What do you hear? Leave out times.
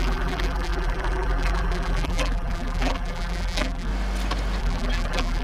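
Backhoe loader's diesel engine running steadily while its hydraulic digging arm works tree stumps out of the ground.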